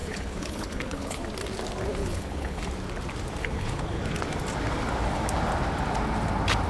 Soundwalk along ul. Szpitalna, Kraków, 13.15 - 13.25
Kraków, Poland